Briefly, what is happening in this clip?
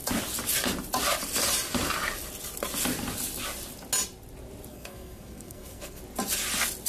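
Raw rice frying in a large aluminium pot, sizzling, while a spoon stirs it in repeated scraping strokes against the pot.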